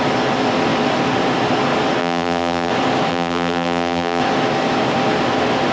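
Steady rush of ventilation and cooling fans running without change, with a faint steady hum of a couple of tones underneath.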